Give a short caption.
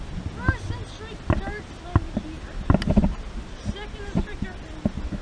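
A Nerf blaster being primed and fired, sharp clicks and knocks scattered through, over low wind rumble on the microphone. Faint voices come in at times.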